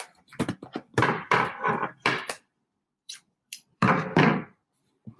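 Scissors cutting the packing tape on a cardboard mailer box, a quick run of scraping snips and knocks. A couple of clicks follow, then a louder thunk and rustle of cardboard as the box is handled about four seconds in.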